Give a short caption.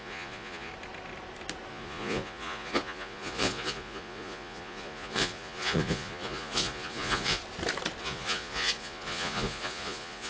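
Handling noise from unboxing: a cardboard box opened and small plastic fan parts in their packaging lifted out and set down on a table, making scattered sharp clicks and taps.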